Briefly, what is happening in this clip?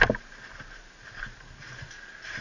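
Footsteps and the rustle of gear as airsoft players move on foot over rubble and concrete, with scattered small knocks and clicks.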